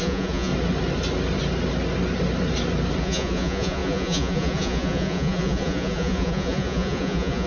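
Steady low room hum with a few faint, short clicks scattered through it.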